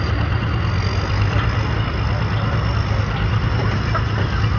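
Engine of a pulling truck or tractor running steadily, a low hum with a constant high whine over it.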